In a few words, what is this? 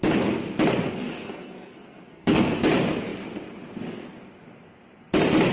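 fireworks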